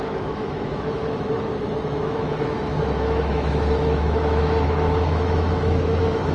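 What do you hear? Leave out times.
F-15 Eagle fighter jets starting up on the ramp: a steady high whine over a low rumble.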